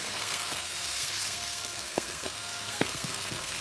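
Chili bean paste, Sichuan peppercorns and hotpot seasoning base sizzling in hot oil in a wok as they are stir-fried, with a steady hiss and scattered clicks of the stirring.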